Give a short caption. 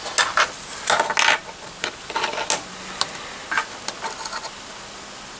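Light clicks, taps and scrapes of small plastic PCB power relays being handled and set down on a workbench. About a dozen scattered, irregular knocks.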